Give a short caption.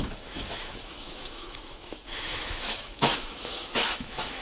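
Irregular footsteps scuffing and crunching over a debris-strewn basement floor, with scattered short rustles and knocks.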